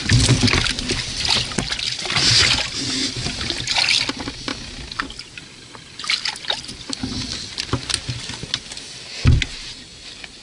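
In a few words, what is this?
fishing bell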